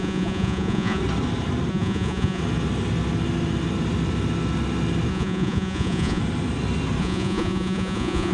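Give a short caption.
Case CX80 excavator's diesel engine running steadily under working load, heard from inside the cab as the boom and bucket are worked, with a few faint knocks.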